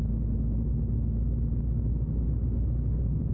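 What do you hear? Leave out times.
Steady low road and engine noise inside a moving car's cabin at highway speed.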